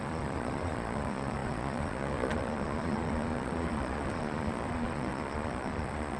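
Steady road-traffic rumble from the nearby bridge and riverside roads, with a faint low hum and a thin, steady high whine over it.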